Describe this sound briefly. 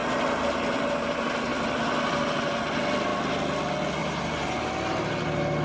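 Deutz-Fahr Agrotron 6165 tractor's diesel engine running steadily under load while pulling a reversible plough and furrow press through the soil.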